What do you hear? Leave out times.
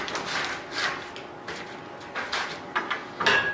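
Thin 0.032-inch aluminium sheet being handled and slid into position in a sheet-metal bending brake.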